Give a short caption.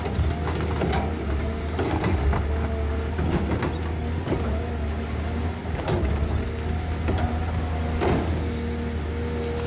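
Caterpillar hydraulic excavator at work, its diesel engine running steadily while the arm pushes through brush.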